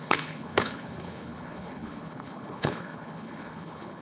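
Three short, sharp knocks: two close together in the first second, a third near three seconds in.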